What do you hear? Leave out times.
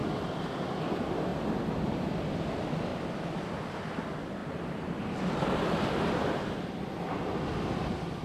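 Atlantic surf breaking and washing up a sandy beach.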